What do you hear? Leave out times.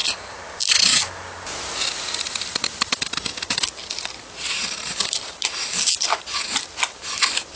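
Hook knife slicing curls of wood out of a wooden spoon bowl: short, crisp scraping cuts that come in irregular bursts of several strokes.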